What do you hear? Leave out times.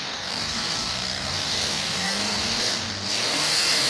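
Several demolition derby cars' engines revving at once, their notes rising and falling and overlapping over a steady loud din.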